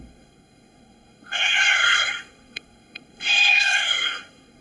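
Domestic cat meowing twice: two drawn-out meows about a second apart, each sagging slightly in pitch at the end, with two small clicks between them.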